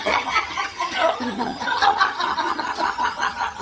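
Several children and teenagers laughing and giggling together, with overlapping chatter.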